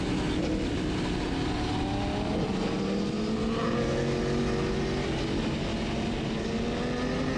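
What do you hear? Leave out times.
Sport motorcycle engine heard while riding, its pitch rising and falling again and again with throttle and gear changes, over a steady rush of wind.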